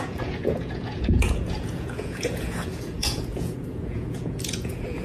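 Close-miked mouth sounds of sipping from a straw and swallowing. A low thump comes about a second in and a sharp click about three seconds in as the plastic tumbler is handled and set down on the table.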